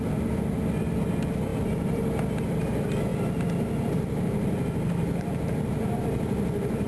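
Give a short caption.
Lorry engine and tyre-on-road noise heard from inside the cab while driving, a steady low drone.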